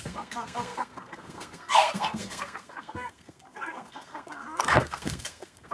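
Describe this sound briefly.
Salmon Faverolles hens clucking steadily as they feed.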